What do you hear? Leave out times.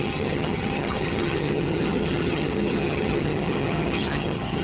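Hiroshima Electric Railway 3100-series articulated tram rolling slowly past close by on street track, a steady rumble of steel wheels on rail.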